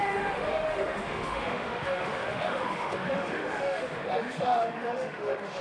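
Ballpark crowd chatter: many voices talking at once in a steady murmur.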